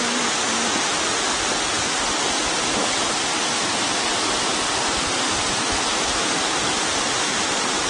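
Waterfall: a steady rushing hiss of falling water.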